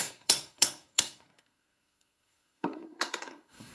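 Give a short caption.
Hammer tapping a steel punch to drive a stuck wrist pin out of a small-engine piston held in a vise.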